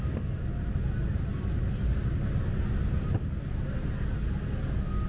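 Ferryboat's engine and the rush of its wake making a loud, steady low rumble, with two faint thuds about half a second and three seconds in.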